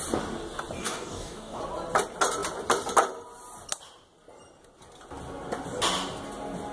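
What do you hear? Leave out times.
Metal clinks and clanks from a loaded barbell and its iron plates in a squat rack during band-resisted speed squats.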